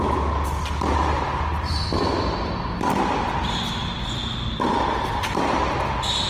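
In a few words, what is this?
tennis ball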